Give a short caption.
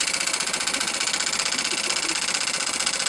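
Elmer's #8 Scotty model steam engine running steadily on compressed air at about 10 PSI: a fast, even, hissing rhythm that holds the same speed throughout.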